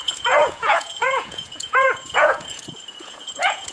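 Beagles baying on a rabbit's scent trail: a quick run of short, arched bawls, then a pause and one more near the end.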